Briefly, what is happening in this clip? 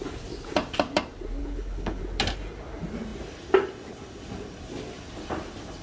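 Kitchen clatter: a handful of sharp clinks and knocks of metal pots and utensils.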